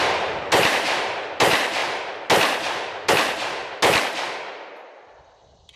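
Six shots from a stainless 1911 pistol in .45 ACP firing Double Tap hollow-point rounds, a hot load rated at 1300 feet per second. The shots come a little under a second apart, each with a long echoing tail. A faint click follows near the end.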